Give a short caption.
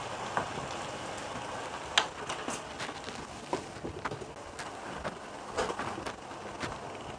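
Spiced buffalo meat simmering in hot water in a stir-fry pan: a steady bubbling sizzle that slowly fades.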